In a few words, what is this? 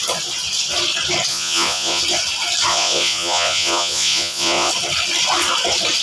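water tap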